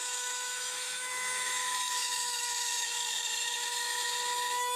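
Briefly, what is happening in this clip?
Shapeoko 2 CNC router milling acrylic sheet with a rotary-tool spindle: a steady high-pitched motor whine, with the stepper motors humming faintly as the gantry moves.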